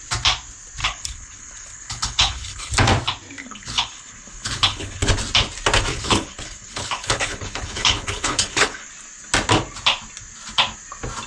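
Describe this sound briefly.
Knife working on a whole fresh fish at a steel kitchen sink: an irregular run of short scrapes and clicks, with occasional low knocks as the fish and knife touch the sink and bowl.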